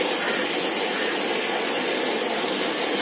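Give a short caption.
Steady rushing hiss of water spray from a lake aerator fountain splashing onto the lake surface.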